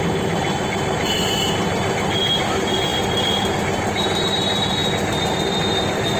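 Steady background road-traffic noise, an even rumble with faint high whining tones joining in after about a second and a half. A single short click comes near the end.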